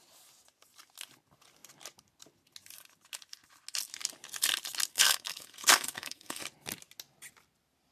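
Foil wrapper of an Upper Deck hockey card pack crinkling as it is handled, then tearing open with loud crinkling about three and a half seconds in. The noise dies away about a second before the end.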